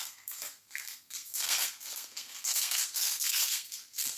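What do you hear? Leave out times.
Thin plastic toy packaging crinkling and crackling unevenly as a child works open the small packet holding a doll's bag, pulling at it with her fingers and teeth.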